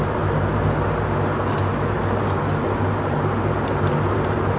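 Steady low background hum, with a few faint light clicks as small plastic toy pieces are handled.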